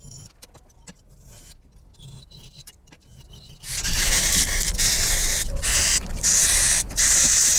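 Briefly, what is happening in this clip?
Hand file rasping back and forth across the edge of a small flat metal part held in a vise. The first strokes are light and faint.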